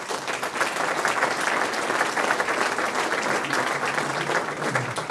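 Audience applauding: dense, steady clapping that starts abruptly and begins to die down near the end.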